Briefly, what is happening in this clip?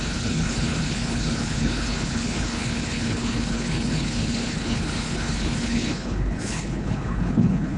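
CNC lathe machining a part behind its closed door, with coolant spraying against the window: a steady running noise with a held tone.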